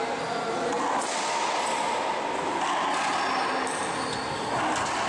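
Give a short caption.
Racquetball rally: the ball struck by racquets and hitting the court walls and floor.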